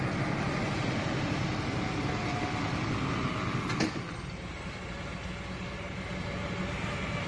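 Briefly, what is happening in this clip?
New Holland T3.75 tractor's 75 hp common-rail diesel engine running steadily, heard from the driver's seat as it comes down a steep, muddy track with a loaded trailer, without strain.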